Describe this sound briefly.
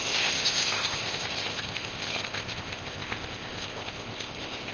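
Footsteps crunching and clattering over loose stones and scree, over a steady rushing hiss.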